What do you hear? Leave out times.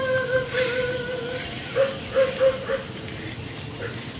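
Baby macaque calling.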